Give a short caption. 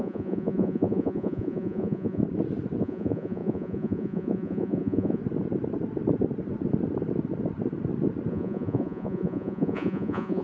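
Mallory ECO TS 30 cm 42 W table fan switched on with a click. A faint motor hum follows.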